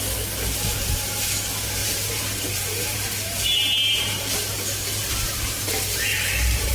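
Rice frying in a nonstick pan with a low, steady sizzle while a wooden spatula stirs and turns it, giving soft scraping strokes. The hiss gets brighter about five and a half seconds in.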